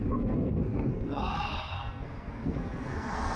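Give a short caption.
Wind buffeting the microphone of a camera on a moving bicycle, a low gusty rumble.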